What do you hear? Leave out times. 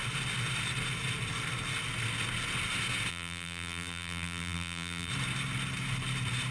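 Sport motorcycle engine heard from on board at speed, its pitch rising and falling with the throttle through a run of curves, over a steady hiss of wind and road noise.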